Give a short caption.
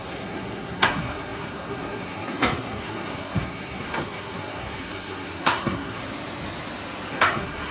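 Automatic angle-flange punching and cutting machine for ductwork working angle steel.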